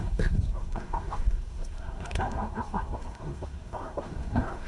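A flock of hens clucking quietly, a string of short calls scattered throughout.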